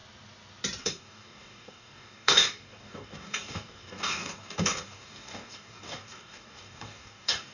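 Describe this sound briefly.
Kitchen clatter.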